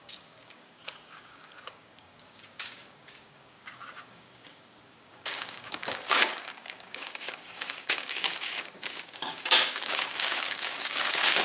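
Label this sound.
plastic bag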